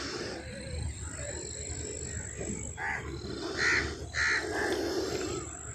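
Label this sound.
bird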